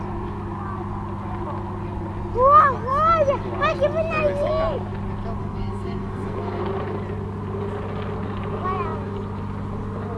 Zuschauerstimmen und startende Flugzeuge.
Audience voices and starting airplanes.